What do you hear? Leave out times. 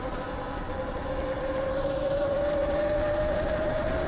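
Sur-Ron electric dirt bike's motor whining under throttle while riding.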